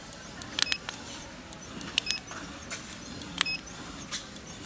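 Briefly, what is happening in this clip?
Walnut-cake batter dispenser depositing batter into the griddle molds.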